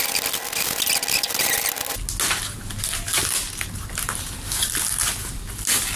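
Bubble wrap crackling as it is cut open with a utility knife, a dense run of small crackles for about two seconds, then plastic sheeting rustling in scattered bursts as it is pulled off.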